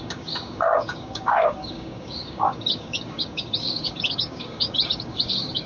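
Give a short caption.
Newly hatched chicks peeping in quick, high chirps that run almost without a break.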